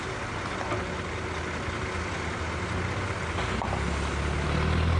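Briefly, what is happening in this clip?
Heavy diesel engine of construction equipment running steadily at a low idle.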